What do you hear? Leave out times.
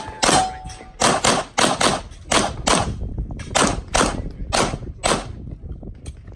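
Rapid pistol fire from a Walther Q5 Match Steel Frame.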